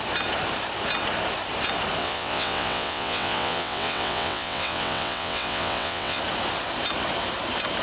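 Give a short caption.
Hyplas HP-DBS-28ABSR-EC plastic bag-making machine running steadily: an even mechanical whir and hiss with a regular, repeating clack from its working cycle.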